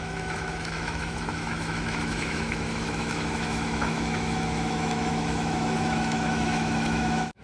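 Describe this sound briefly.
Toyota RAV4 running with a steady, even hum as it pulls slowly forward into the campsite.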